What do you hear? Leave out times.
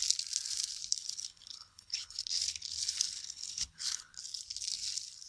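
Crunchy orange snow slime squeezed, stretched and pulled apart by hand, giving a continuous fine, irregular crackling and tearing sound.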